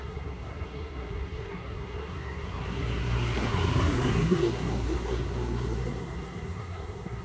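A motor vehicle passing along the street: a low rumble that grows louder to a peak about halfway through, then fades away.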